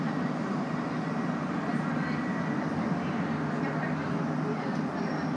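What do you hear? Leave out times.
Inside a Montreal metro Azur (MPM-10) rubber-tyred train running through a tunnel: a steady, loud roar.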